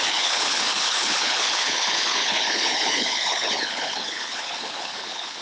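Dyson Supersonic hair dryer blowing on its highest heat and airflow settings onto wet hair: a steady, airy hiss that slowly grows quieter.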